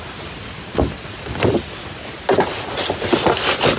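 Handling noises: a series of short knocks and rustles, growing busier toward the end, as a large cross-stitch sampler is set down and a paper pattern booklet is picked up.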